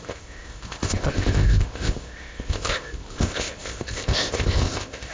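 A dog scuffling with a cat toy right at the microphone: irregular knocks, scrapes and thumps, loudest about one to two seconds in.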